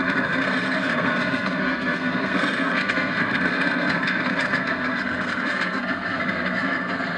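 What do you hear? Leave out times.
Steady running noise of a go-kart travelling fast down an asphalt road, heard from on board the kart, unbroken throughout.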